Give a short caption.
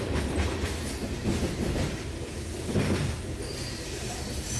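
CSX mixed freight train rolling past at close range, its wheels clattering steadily over the rails.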